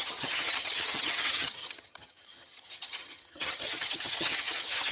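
Crumpled newspaper packing rustling and crinkling as it is pulled out of a cardboard box, in two long spells, the second starting about three and a half seconds in.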